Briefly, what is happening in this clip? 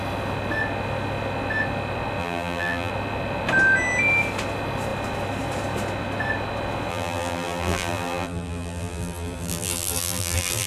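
A Hitachi microwave oven's control panel beeping at button presses.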